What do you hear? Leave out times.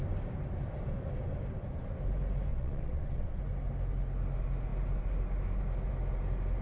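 Inside the cab of a 2019 Hino 155 box truck on the road.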